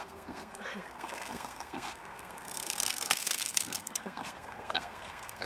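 A pig grunting and chomping on food scraps on the ground, with many small clicks and a stretch of dense crackling about two and a half seconds in.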